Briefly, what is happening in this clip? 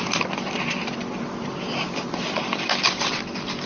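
Origami paper rustling and crinkling as it is folded and creased by hand, with irregular short scrapes and taps of paper and fingers.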